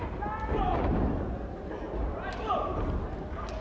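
Crowd noise in a large hall with scattered shouts, and a heavy thud from the wrestling ring about a second in.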